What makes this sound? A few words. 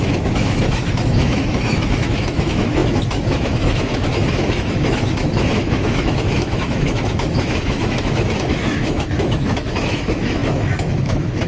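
train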